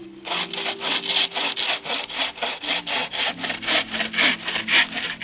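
Wooden-framed bucksaw cutting through a dead log by hand, with quick, even push-and-pull strokes that start about half a second in.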